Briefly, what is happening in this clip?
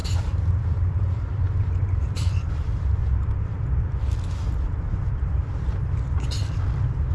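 Steady low rumbling noise.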